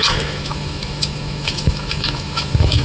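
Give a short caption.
A one-month-old bushbuck calf drinking while being hand-fed: soft, irregular wet sucking and smacking clicks.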